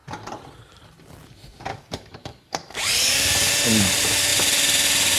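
Power drill driving a self-tapping screw into a metal skylight tube to fasten two sections together. It starts suddenly about halfway through, after a few faint handling clicks, and runs steadily at one pitch.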